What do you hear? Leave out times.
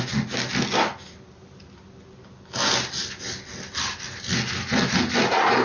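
A long kitchen knife sawing back and forth through a sunflower-seed-crusted loaf on a wooden cutting board, rasping over the crunchy seed crust. It comes in two bouts of strokes with a pause between.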